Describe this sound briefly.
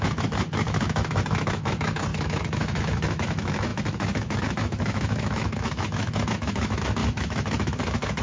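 Nitromethane-burning supercharged Hemi dragster engine running as a cackle car: a loud, rapid crackle like machine-gun fire.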